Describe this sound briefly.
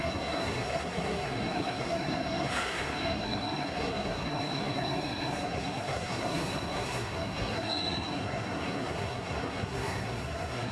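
Freight train rolling past with a steady rumble of wheels on rail and long, high wheel squeals.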